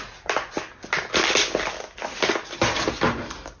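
Thin clear plastic packet crinkling and crackling in the hands as it is opened and a roll of washi tape is taken out, in a run of irregular sharp crackles.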